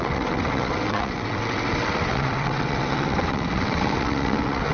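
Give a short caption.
1987 Blue Bird school bus with an International 9.0L diesel engine and Allison AT-545 automatic transmission, heard from inside the bus while it is under way.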